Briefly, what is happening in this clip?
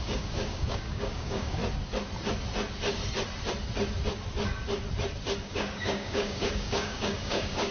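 Steam locomotive running.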